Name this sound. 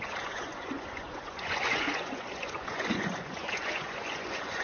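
river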